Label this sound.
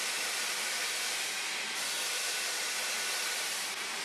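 steam locomotive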